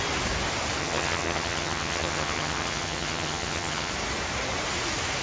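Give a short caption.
Rain falling steadily on trees, grass and wet paving, an even, constant hiss.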